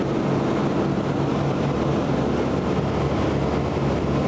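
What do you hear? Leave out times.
A B-17's four Wright R-1820 Cyclone radial engines running at high power during the takeoff roll: a loud, steady, deep drone heard from inside the bomber.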